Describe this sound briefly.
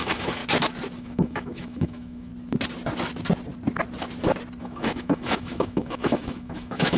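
Foam and cardboard packing being pulled out of a flat-pack desk box and dropped, an irregular run of rustles, crinkles and light knocks, over a steady low hum.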